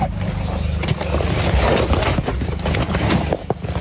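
Handling noise as a vehicle's rear door is opened and someone reaches into the cargo area: rustling, with a few short knocks around a second in and again near the end. A steady low rumble runs underneath.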